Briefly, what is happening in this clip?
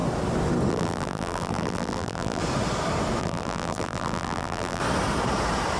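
Stormy city ambience.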